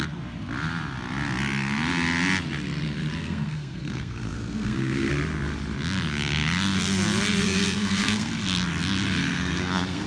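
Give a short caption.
Motocross dirt bike engines revving hard and easing off as bikes ride past in turn, the pitch rising and falling with each throttle change and gear shift.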